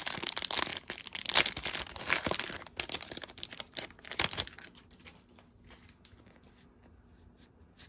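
Plastic wrapper of an O-Pee-Chee hockey card pack being torn open and crinkled, a dense crackling for about the first five seconds. After that it is quieter, with the light rustle and clicks of the cards being slid out and handled.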